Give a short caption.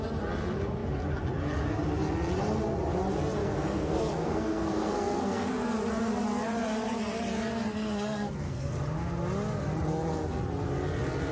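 A pack of USAC midget race cars running at racing speed. Their engines swell and rise in pitch.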